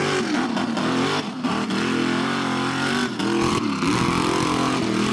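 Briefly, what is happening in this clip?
Mega truck's engine revving hard, its pitch climbing and falling again and again as the throttle is worked.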